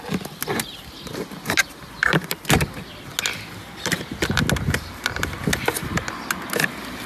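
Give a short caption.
Irregular sharp plastic clicks and knocks as the fuse panel cover on the driver's end of a VW Passat B5 dashboard is pried loose and handled.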